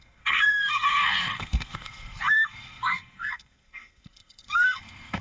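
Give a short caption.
A woman screaming as she drops on a rope jump.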